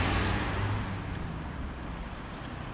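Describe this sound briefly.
Road traffic: several vehicles pass one after another, each swelling and fading with a rush of tyre noise, over a steady low rumble of traffic.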